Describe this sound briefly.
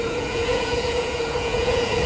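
E26 series sleeper coaches running through a station at speed, the wheels rumbling on the rails with a steady high squeal.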